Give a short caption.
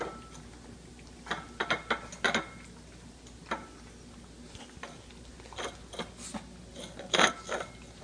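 Irregular sharp clicks and taps, some with a brief ringing clink, from small dogs moving about on a tile floor and eating treats.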